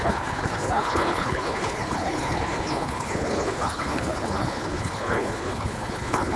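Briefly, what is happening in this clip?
Horse's hooves on a soft sand dressage arena as it canters and trots.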